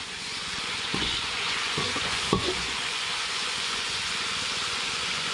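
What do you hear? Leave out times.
Chicken pieces sizzling in a hot wok, with a metal ladle scraping and clacking against the wok as they are stir-fried.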